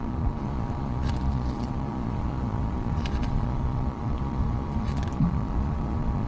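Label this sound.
fillet knife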